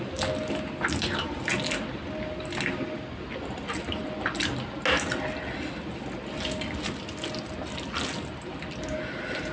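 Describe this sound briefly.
Wet eating sounds of chicken biryani eaten by hand: chewing, and fingers squishing rice and gravy in the tray.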